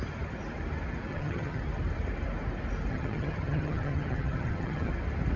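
A passenger train's carriages rolling away out of the station, a steady low rumble mixed with wind buffeting the microphone.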